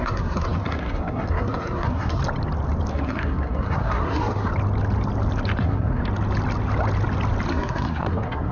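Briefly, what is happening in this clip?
Paddle strokes in river water from a stand-up paddleboard: continuous splashing and trickling, with many small drips and splashes off the blade.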